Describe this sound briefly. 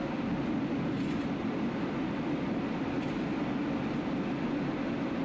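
Wood pellet biomass burner running and firing into a boiler: a steady, loud rumble of its blower fan and flame.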